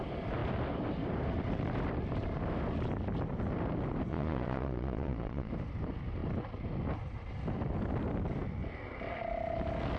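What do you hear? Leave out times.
A 450 dirt bike's single-cylinder four-stroke engine running while riding along a dirt road, under heavy wind buffeting on a helmet-mounted microphone.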